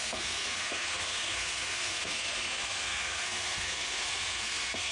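Raw diced chicken sizzling steadily in hot olive oil in a nonstick pan over high heat, stirred with a wooden spoon that gives a few light knocks against the pan.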